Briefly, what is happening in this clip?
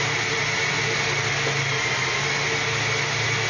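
Lego Technic XL and M motors driving long conveyor belts and gear trains in a running ball-handling machine.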